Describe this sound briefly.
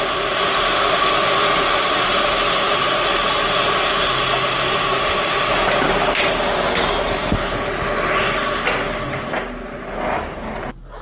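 Facial steamer running: a steady hiss of warm steam used to soften the skin before pore extraction.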